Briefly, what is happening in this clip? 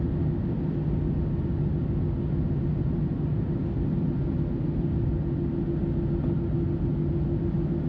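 Airbus A320 cabin noise heard from a seat by the wing: a steady rush of airflow with the CFM56 engines humming at a constant pitch.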